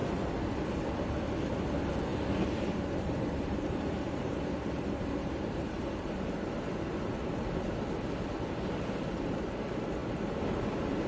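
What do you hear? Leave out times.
Steady road noise inside a car driving on a wet road: engine hum and tyre noise.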